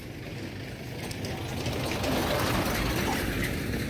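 Machinery running: a dense rattle of clicks over a low rumble, growing louder through the middle.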